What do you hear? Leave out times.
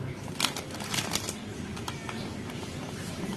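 Thin plastic bag crinkling and tearing in several short bursts of crackles as a sharp golok blade is drawn across it to slice it, a test of whether the slaughtering golok is sharp enough.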